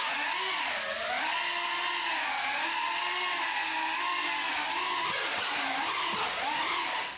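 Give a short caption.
FPV micro quadcopter's motors and propellers whining, flown on broken propellers. The pitch rises and falls constantly with the throttle.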